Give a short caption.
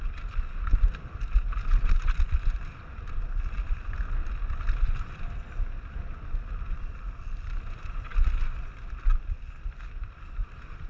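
Wind rushing over the camera microphone during a fast mountain-bike descent on a dirt trail, a continuous rumble. It is mixed with tyre noise and the scattered rattles and knocks of the bike over rough ground.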